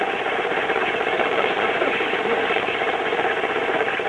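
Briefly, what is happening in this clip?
Small electric air compressor, its cast aluminum head repaired by welding, running with a steady mechanical hum.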